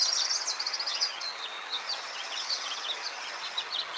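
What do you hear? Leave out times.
Shallow creek water running steadily over rocks, with several songbirds chirping and trilling over it.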